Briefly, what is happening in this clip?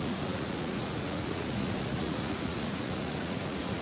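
Steady rain falling on the surface of a swimming pool and the surrounding foliage, an even hiss without breaks.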